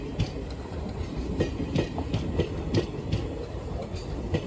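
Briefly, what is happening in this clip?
Coaches of an Indian Railways passenger train rolling past close by, their wheels clicking over the rail joints in a continuous run of clicks above a steady low rolling noise.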